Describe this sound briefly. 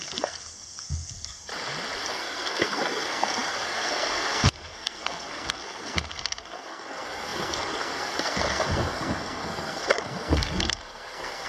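Shallow river water rushing past a kayak through riffles, with scattered short splashes and knocks.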